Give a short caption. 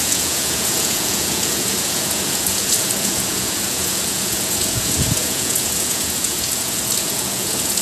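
Heavy rain falling steadily on garden foliage and standing water, a constant even hiss.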